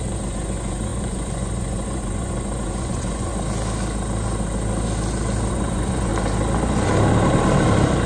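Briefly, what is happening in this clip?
An engine running steadily.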